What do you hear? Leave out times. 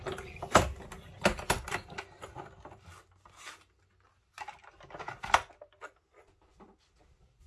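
Hand-cranked die-cutting machine being turned, the cutting plates clicking and knocking as they feed through the rollers for a partial die cut.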